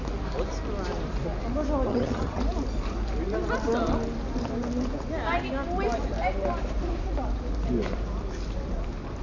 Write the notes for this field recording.
ponte s. antonin, castello, venezia